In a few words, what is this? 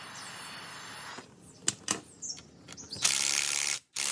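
birds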